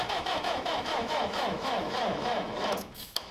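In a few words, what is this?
starter motor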